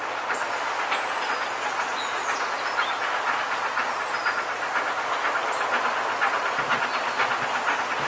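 Steam-hauled train approaching at a distance: a steady rushing noise from the working locomotive and its train, with many faint clicks.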